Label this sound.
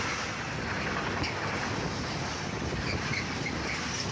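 freight train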